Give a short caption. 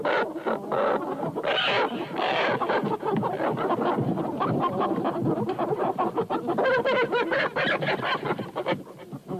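Chicken hens clucking in a dense, continuous run of short clucks.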